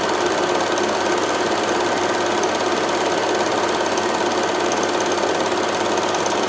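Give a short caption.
A steady, unchanging motor-like hum made of several fixed tones.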